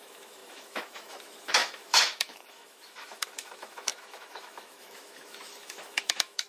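Glass-fronted picture frame being handled on a tabletop: a few sharp knocks as it is set down, then scattered light clicks and taps as the glass is wiped with a cloth and the frame is turned over.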